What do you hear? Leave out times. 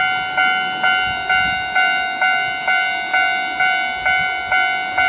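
A Hankyu Kobe Line electric train runs through a level crossing, its wheels clattering, and dies away.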